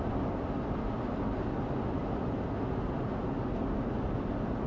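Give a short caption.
Steady road noise inside a moving car's cabin: an even low hum of tyres and engine that holds constant throughout.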